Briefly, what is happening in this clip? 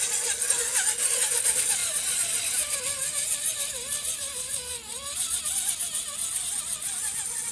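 HSP Pangolin 1/10-scale RC rock crawler's electric motor and gears whining, the pitch wandering up and down with the throttle as it climbs, over a steady hiss.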